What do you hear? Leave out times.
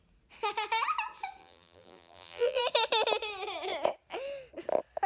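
A five-year-old girl giggling in high-pitched, quickly wavering laughs.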